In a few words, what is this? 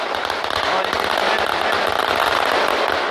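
firecracker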